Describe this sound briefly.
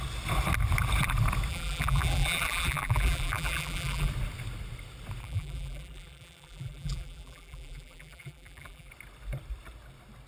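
River whitewater rushing and splashing against the bow of a Jackson Coosa kayak running a rapid, with a low rumble of water on the camera.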